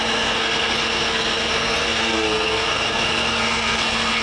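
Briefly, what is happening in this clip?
Remote-control wheel loader with a lawn mower attachment running steadily: a constant motor whine with many overtones whose pitch briefly wavers a few times as the machine drives and mows.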